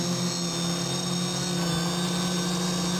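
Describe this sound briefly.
Six brushless motors and propellers of a CarbonCore Y6 multirotor, mounted in three coaxial pairs, droning steadily in flight, heard close up from a camera hard-mounted on the frame. The pitch wavers slightly now and then as the motor speeds adjust.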